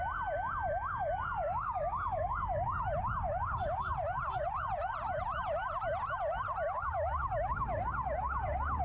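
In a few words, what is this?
siren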